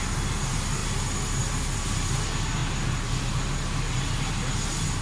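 Steady low engine drone on an airport apron, with a thin high whine running over it.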